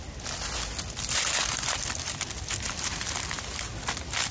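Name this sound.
leaves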